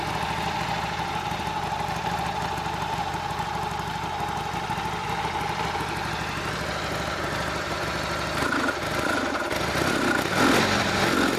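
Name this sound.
motorcycle engine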